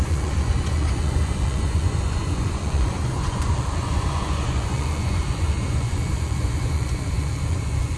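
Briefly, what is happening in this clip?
Old GMC Sportscoach motorhome under way, heard from its cab: a steady low engine drone with road noise.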